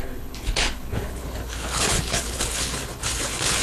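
Plastic shrink-wrap being torn and crinkled off a sealed trading-card hobby box, in a few short, faint rips.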